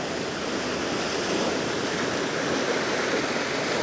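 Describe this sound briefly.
Atlantic surf washing into a rocky gully and against the shore rocks.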